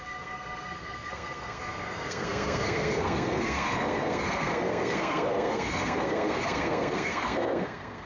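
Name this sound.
steam train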